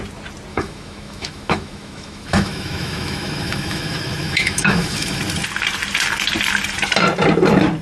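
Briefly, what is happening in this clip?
Kitchen utensil and cookware clatter: a spoon clinking and scraping on a ceramic dish, and a frying pan and its glass lid clanking with a brief ringing rattle.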